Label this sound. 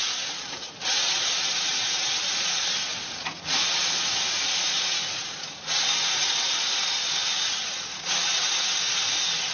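power ratchet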